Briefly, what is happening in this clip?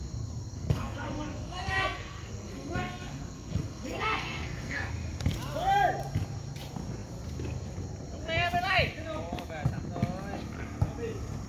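Football players shouting short calls to each other across the pitch during play, with the occasional thud of the ball being kicked and running footsteps.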